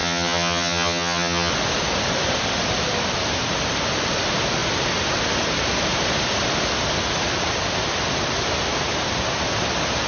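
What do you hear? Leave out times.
Niagara River rapids: the loud, steady rush of whitewater over rocks, unchanging throughout.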